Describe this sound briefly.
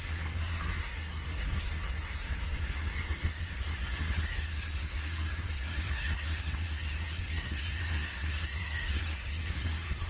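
2015 Ducati Multistrada's L-twin engine running at a steady cruise of about 40 to 45 mph, under a heavy low rumble of wind on the bike-mounted microphone.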